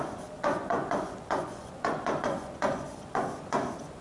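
Marker pen writing on a board: a quick run of short taps and strokes, about three a second, as each letter is drawn.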